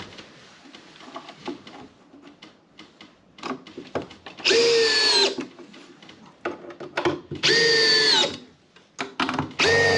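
Makita cordless drill-driver running in three short bursts a couple of seconds apart, its motor whine sinking slightly in pitch at the end of each burst. Small clicks and knocks of handling come between the bursts.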